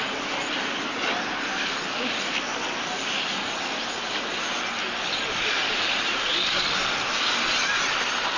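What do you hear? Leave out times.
Several 1/10-scale electric RC touring cars lapping the track, their motors making a high whine that rises and falls as they speed up and slow through the corners.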